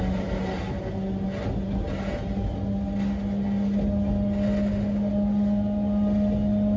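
Hokusei Line narrow-gauge electric train running, heard from inside the front cab: a steady motor hum with a higher tone rising slowly in the second half, over a rumble of wheels on the track with a few faint knocks.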